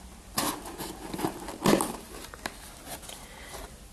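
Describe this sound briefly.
Cardboard speaker packaging being handled by hand as the box is slid out of its sleeve and opened: scattered scrapes and rustles.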